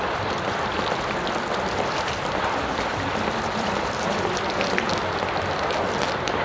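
Water splashing and pattering steadily onto wet pavement, with many small drips and splashes.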